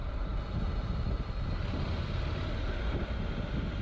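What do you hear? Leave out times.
Honda NC700X parallel-twin motorcycle engine running steadily while riding through curves, mixed with wind rush on the onboard microphone.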